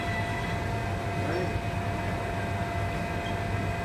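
Steady hum of a Korean-built MTR East Rail line train (Hyundai Rotem R-train) standing at a platform with its doors open, its on-board equipment running, with a thin steady tone that stops near the end.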